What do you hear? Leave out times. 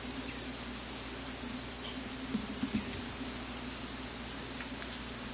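Dense, steady high-pitched insect chorus, with a low steady hum underneath.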